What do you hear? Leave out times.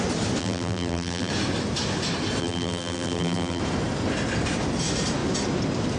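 Freight train's hopper cars rolling past, their steel wheels clicking and clanking over the rails under a steady rumble.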